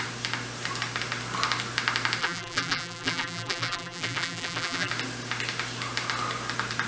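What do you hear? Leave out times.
Quick runs of small plastic clicks as the navigation buttons of an Amazon Fire TV remote are pressed repeatedly to step a cursor across an on-screen keyboard. A low, steady hum runs underneath.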